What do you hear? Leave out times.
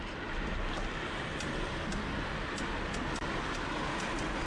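Steady road traffic noise with cars going by, heard from a moving bicycle, with light clicks now and then.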